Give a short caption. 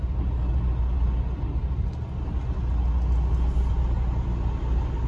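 A semi truck's diesel engine rumbles low inside the cab as the truck rolls slowly. Over it the turn signal ticks steadily.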